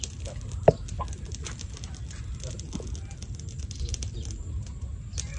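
Chickens clucking now and then over a low steady rumble, with one sharp click about half a second in.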